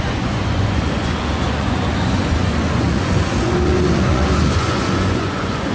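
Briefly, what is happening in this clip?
City road traffic: cars passing on the road beside the pavement.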